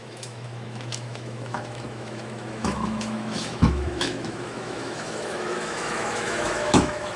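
Steady hum of factory machinery and air handling, with scattered footsteps and knocks from someone walking across the floor. A heavy thump comes about four seconds in, and the background noise grows slowly louder toward the end.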